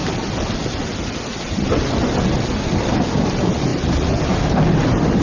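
Heavy rain pouring steadily, with low rolling thunder underneath that grows louder over the second half.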